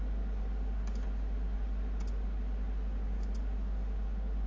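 Computer mouse clicking about once a second, each a quick press-and-release double click, over a steady low hum.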